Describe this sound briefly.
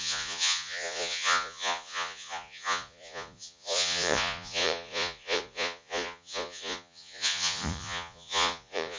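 Wet mouth sounds of eating a glossy fish-shaped jelly: sucking, slurping and chewing, with many quick wet clicks and smacks.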